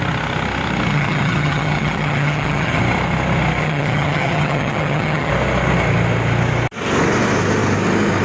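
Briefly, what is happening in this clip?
The engine of a homemade skid-steer all-terrain vehicle running steadily.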